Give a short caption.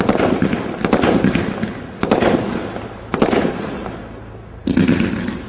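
Ultimate Warrior Category 3 combination Roman candle firing.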